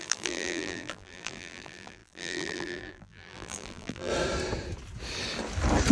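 A man breathing hard in a series of heavy breaths close to the microphone, winded from scrambling up steep rock ledges. A louder voiced grunt comes near the end.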